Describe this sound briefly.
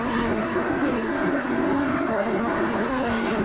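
Tomahawk steaks sizzling over a grease flare-up on a Recteq RT-B380 Bullseye pellet grill at full heat.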